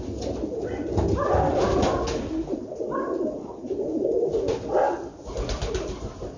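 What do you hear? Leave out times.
A flock of Alföldi-Körösi tumbler pigeons cooing again and again, with a few sharp taps of beaks pecking grain off a hard floor.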